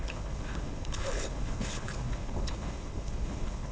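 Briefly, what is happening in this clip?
Cooked crab being pulled apart by hand, with scattered sharp clicks and cracks of shell.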